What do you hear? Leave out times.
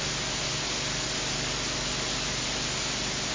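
Steady hiss with a low, unchanging hum and no other sound: the empty soundtrack of a silent cine-film transfer.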